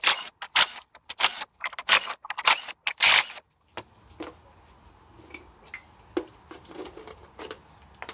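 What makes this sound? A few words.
hand tool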